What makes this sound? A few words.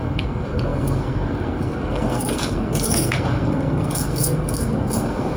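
bangles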